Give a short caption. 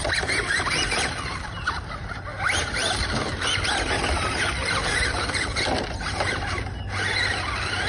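Electric radio-controlled monster truck driving on dirt.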